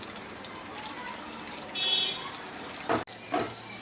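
Pieces of steamed egg sizzling steadily in hot oil in a nonstick kadai as they brown. About three seconds in come two sharp knocks, the loudest sounds, as a spatula goes into the pan, and shortly before them a brief high-pitched tone.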